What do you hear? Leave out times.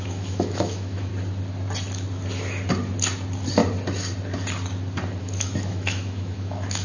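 Fingers scraping and tapping on a steel plate while mixing food by hand, with scattered small clicks and chewing, over a steady low hum.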